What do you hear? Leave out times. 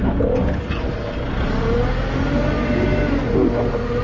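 JCB 531-70 telehandler's diesel engine running, heard from inside the cab, a steady low drone whose pitch repeatedly rises and falls as the machine is driven and manoeuvred.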